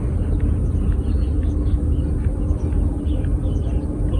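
Outdoor ambience: a steady low rumble and hum, with faint short chirps scattered through it.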